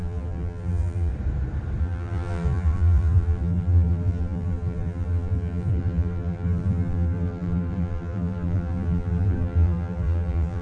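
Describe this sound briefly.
Car driving along a winding road, heard from inside the cabin: a steady low rumble of engine and tyre noise.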